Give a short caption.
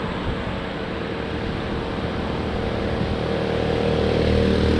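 Motor vehicle engines on the road, running steadily throughout, with several vehicles passing by, their pitch rising and falling as they go past.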